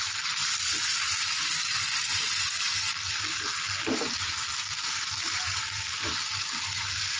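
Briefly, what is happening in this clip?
Sliced ivy gourd (tindora) sizzling steadily as it is fried in a pan, with a few soft knocks as a wooden spatula stirs it.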